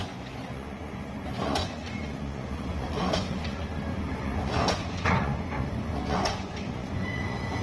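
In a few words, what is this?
pile driver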